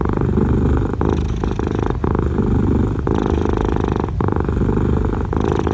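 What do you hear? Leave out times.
Domestic cat purring steadily.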